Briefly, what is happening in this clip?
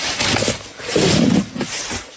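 Pneumatic roofing nailer firing quick clusters of sharp clacks as asphalt shingles are nailed down.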